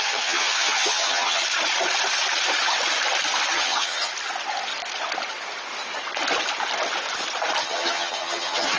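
Two young Dogo Argentino dogs wrestling in shallow river water, splashing. The splashing eases about halfway through and picks up again near the end.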